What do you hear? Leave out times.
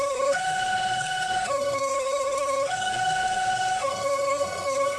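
Railway level-crossing alarm sounding its two-tone warning while the barrier is down for a passing train.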